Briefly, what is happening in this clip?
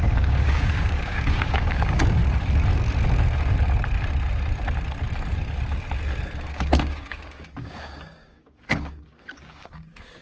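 Mountain bike riding over a rocky dirt trail: a steady low rumble of wind and motion on the camera microphone, with many sharp clicks and rattles from the tyres and bike over rocks.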